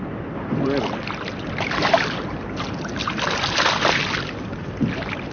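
A small sea bass splashing at the water's surface beside the boat as it is reeled in, in a few short bursts, the biggest about two and three and a half seconds in.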